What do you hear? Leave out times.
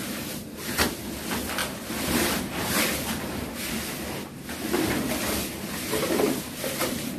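A hand tool scraping, smoothing and tapping wet cement slurry on a bathroom floor, in irregular strokes with frequent short knocks.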